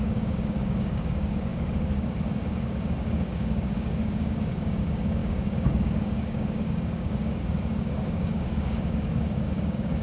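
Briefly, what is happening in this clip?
A vehicle engine idling: a steady, even low hum that does not change.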